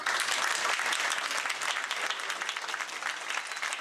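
Audience applause breaking out all at once and carrying on steadily, loudest for the first couple of seconds.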